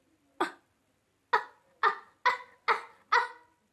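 A person's voice making six short grunted "uh" sounds: one, then after a pause five more in an even run, about two a second.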